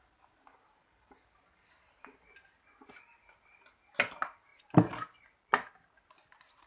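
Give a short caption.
Handling clatter on a wooden workbench: a series of knocks and clicks as an amplifier circuit board.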